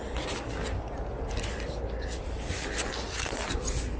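Pedestrian street ambience: footsteps and scattered clicks and knocks over a steady low hum, with a louder clatter about three and a half seconds in.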